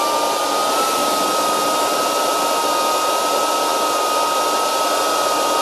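A steady mechanical whir with a high whine that rises slightly in pitch about half a second in and then holds.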